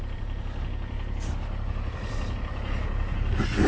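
Kubota BX compact tractor's diesel engine idling steadily at a distance, a low rumble, with a few footsteps crunching in deep snow that grow louder near the end.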